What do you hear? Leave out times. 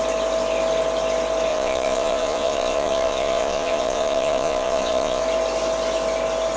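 Aquarium pump humming steadily, a constant mid-pitched tone over a hiss of moving water.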